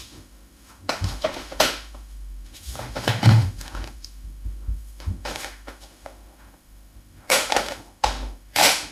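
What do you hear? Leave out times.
Rhinestone chain and plastic gems rattled and sifted by hand in a clear plastic tub.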